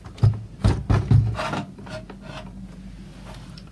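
A small plastic sewing machine being moved and set down on a cutting mat: a handful of knocks and clicks in the first two seconds, the loudest just over a second in.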